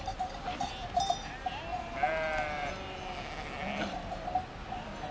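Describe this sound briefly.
A large flock of sheep bleating, many calls overlapping into a continuous chorus.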